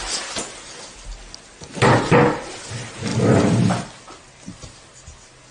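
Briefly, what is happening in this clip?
Handling noise: a backpack and the camera being moved about, fabric rustling and rubbing.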